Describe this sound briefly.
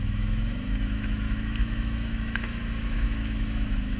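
CFMoto Terralander 800 ATV's V-twin engine running as it rides along.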